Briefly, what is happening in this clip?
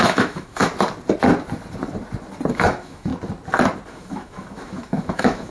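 Cardboard shipping box being torn open by hand.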